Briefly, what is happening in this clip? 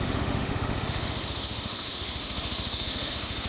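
Engine-driven homemade circular saw bench ripping a log lengthwise.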